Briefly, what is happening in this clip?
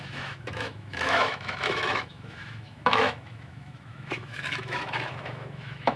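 Metal scraper spreading a thick, gritty mix of tile grout, wood glue and sand across a plywood box top: repeated rasping scrape strokes of uneven length, over a steady low hum.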